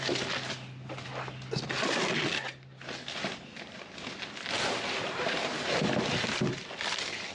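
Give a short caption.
Large cardboard box being pulled apart by hand.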